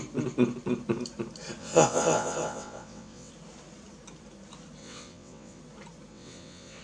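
A man's appreciative "mm" sounds and chuckling while eating, loudest about two seconds in and dying away by three seconds. After that there is quiet chewing with a few faint mouth clicks.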